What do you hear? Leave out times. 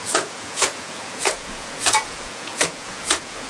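Repeated sharp knocks of a hand tool during masonry work.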